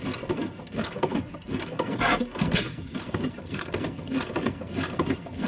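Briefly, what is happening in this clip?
Antique hit-and-miss engine running unloaded on a stronger governor spring.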